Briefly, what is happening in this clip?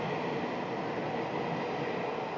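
Taiwan Railway EMU800 electric train pulling out and accelerating.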